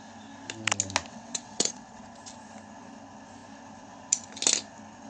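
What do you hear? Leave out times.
Sharp clicks and snaps from hands working a hair dryer's power cord with a utility knife as the cord is cut and stripped.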